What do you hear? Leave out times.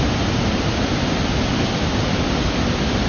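Waterfall below the Cleveland Dam plunging into the canyon pool: a loud, steady rush of falling water, heaviest in the low end, with no change throughout.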